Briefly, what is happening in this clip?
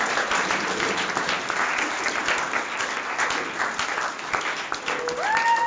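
Audience applauding and cheering.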